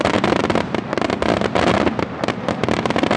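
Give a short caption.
Aerial fireworks shells bursting in a rapid, continuous barrage of bangs with hardly a pause, the reports overlapping one another.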